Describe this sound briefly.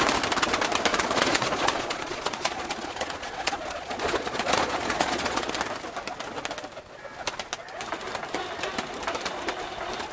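Domestic pigeons in a wire-mesh aviary.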